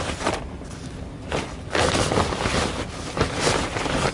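Rustling and scraping of a thin nylon backpack and boxing gloves being handled, fainter at first and busier from about two seconds in.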